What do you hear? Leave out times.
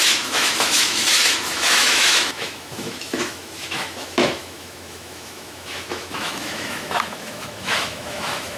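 Hand trowel scooping potting soil from a plastic bag into plastic planter boxes.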